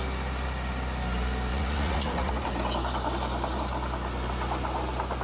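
Heavy-machinery diesel engine running steadily, with a rapid metallic clicking and high squeaks joining in about halfway through.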